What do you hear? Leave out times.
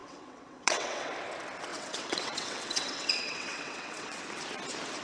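A group of children sprinting across an indoor tennis court.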